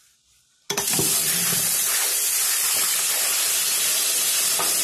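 Water suddenly turned on about a second in, running hard and steadily from a bathroom tap or shower as a loud, even hiss of spray.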